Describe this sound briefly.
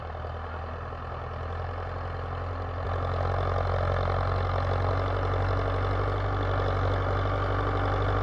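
Belarus 510 tractor's diesel engine running steadily under load as it pulls a plough through dry soil.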